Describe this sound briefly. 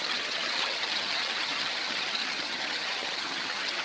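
Mountain stream rushing over rock slabs and down a small waterfall.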